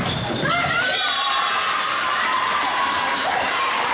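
Volleyball players shouting and cheering as a rally ends, with a ball hit thumping in the first half-second.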